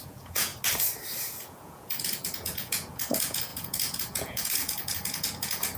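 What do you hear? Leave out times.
Planet Eclipse Emek paintball marker being handled: a few knocks as the body is fitted on.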